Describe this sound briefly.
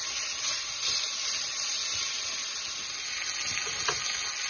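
Salted pork belly slices sizzling as they fry in a hot earthenware clay pot.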